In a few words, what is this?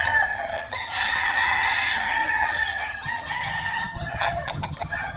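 rooster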